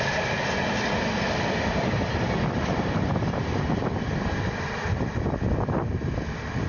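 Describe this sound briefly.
Eaos open freight wagons of a passing freight train rolling by on the rails: a steady rumble and clatter of wheels.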